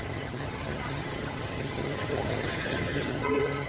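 Street traffic noise with a single short vehicle horn toot about three and a half seconds in.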